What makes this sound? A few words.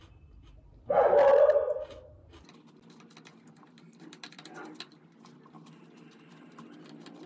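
dog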